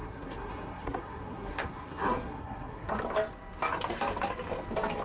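Reverse vending machine humming steadily as a drink container is fed in and accepted, with knocks and clinks of plastic bottles and cans being handled, the clatter growing busier in the second half.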